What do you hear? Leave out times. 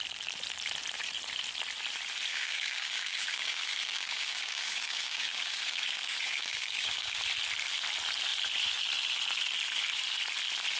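Starch-coated sandfish shallow-frying in hot oil in a cast-iron skillet.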